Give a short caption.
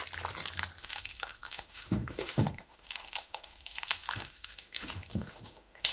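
Hands kneading and squeezing a large sticky slime: a dense run of irregular wet crackles, snaps and squelches as the slime is pressed, folded and pulled apart.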